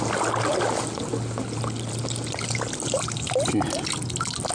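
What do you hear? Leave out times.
Shallow water sloshing and trickling in irregular splashes, the sound of wading and sweeping a hand net through a ditch. A low steady hum runs underneath.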